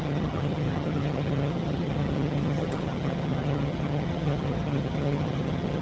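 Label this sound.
airliner cockpit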